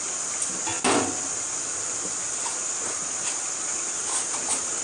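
A single sharp knock about a second in, with a short ring after it, and a few faint clicks, over a steady high hiss.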